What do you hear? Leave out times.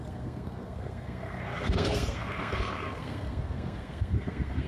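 Wind buffeting the microphone over the low rumble of a moving vehicle.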